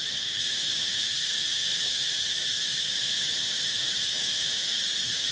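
Steady, high-pitched chorus of insects, an unbroken buzzing drone.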